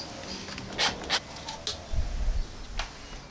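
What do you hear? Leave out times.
Handling noises of plastic push-fit plumbing fittings and tubing being fitted to a water pump: a handful of short, sharp clicks and taps spread through, with soft rubbing between.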